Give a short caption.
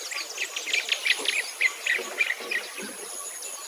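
Outdoor bird chorus: many short, quick chirps from several birds overlapping, over a soft ambient hiss and a thin, steady high tone that comes and goes.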